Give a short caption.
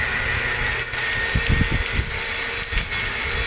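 Heavy rain falling on a wet street and parked cars, a steady hiss.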